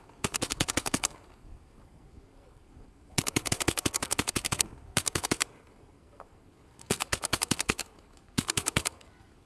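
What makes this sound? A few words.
paintball marker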